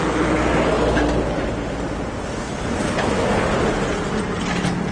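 Sumitomo 265 crawler excavator's diesel engine running, rising twice under hydraulic load as it works soil, with a few faint clanks.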